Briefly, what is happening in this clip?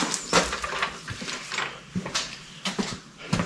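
Irregular light knocks, scuffs and footsteps on a concrete floor as gear is handled and moved around.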